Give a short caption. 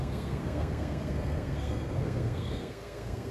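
Road traffic with vehicle engines running and several short horn toots.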